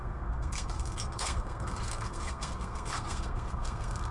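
Plastic wrapping on a deck of cards being cut and pulled open with a utility knife: a run of crinkling crackles and snips, the sharpest about one and a half seconds in and again about three seconds in.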